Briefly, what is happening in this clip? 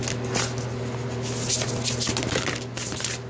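A deck of oracle cards being shuffled by hand: irregular soft slaps and clicks as the cards slide and knock together.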